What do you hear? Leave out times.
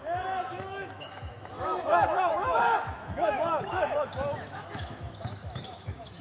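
Live sound of an indoor basketball game in a large, echoing gym: players' shouts and calls, with the ball bouncing on the hardwood floor.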